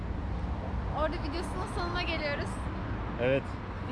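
Short bits of a man's and a woman's voices, with a brief louder vocal sound near the end, over a steady low hum of city traffic.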